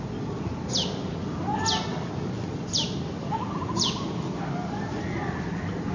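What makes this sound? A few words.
animal chirp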